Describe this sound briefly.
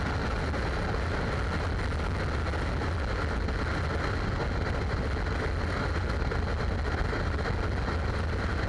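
Touring motorcycle cruising steadily at highway speed: a constant engine drone mixed with wind rush and road noise on the bike-mounted microphone.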